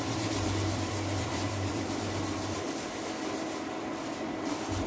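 A metal spoon stirring and softly scraping a thick grated sweet-corn batter in a small bowl, over a steady low hum that fades out about halfway through.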